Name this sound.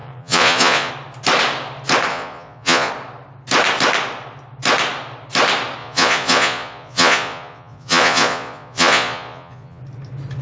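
rifle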